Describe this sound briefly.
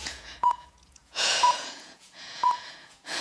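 Workout interval timer counting down.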